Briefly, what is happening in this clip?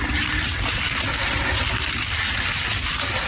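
Steady rustling and crunching of dry fallen leaves under rolling bicycle tyres and a running dog's paws on a forest track.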